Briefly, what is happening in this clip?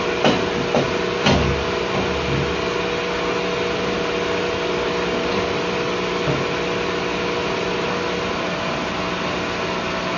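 A portable bandsaw mill's motor running steadily at idle, a constant hum.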